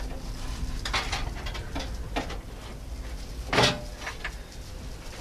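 A few scattered knocks and scrapes as a two-row aluminum radiator with plastic tanks is worked down into the engine bay and seated in its mounts, the sharpest knock a little before four seconds in, over a steady low rumble.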